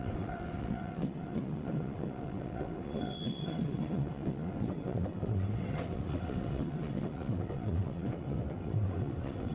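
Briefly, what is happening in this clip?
A four-car JR Kyushu 817 series electric train passing close over a level crossing, its wheels clattering over the rail joints.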